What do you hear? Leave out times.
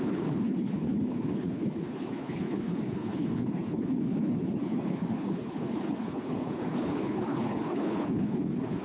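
Ocean surf breaking against a sea arch and the rocky shore: a continuous rush that swells and eases as the waves come in.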